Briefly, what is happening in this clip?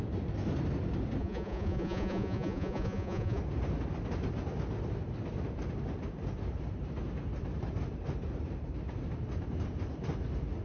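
R160 subway train pulling into the station past the platform.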